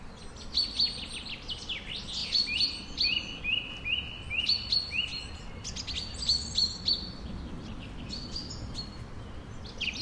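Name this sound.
songbird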